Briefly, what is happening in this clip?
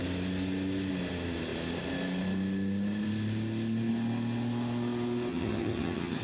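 Freight train of tank cars rolling past: steady wheel and rail noise.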